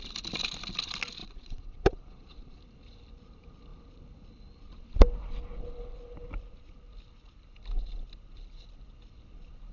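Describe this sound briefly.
Wind rumbling on the microphone and water lapping at a fishing kayak.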